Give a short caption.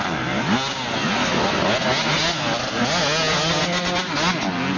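Several off-road dirt-bike engines revving up and down at once, the pitch rising and falling over and over as riders work their bikes over a tyre obstacle, with voices mixed in.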